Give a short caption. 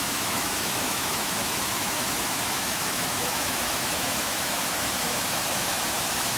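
Waterfall: water pouring over rock ledges and splashing into the pool below in a steady, loud rush.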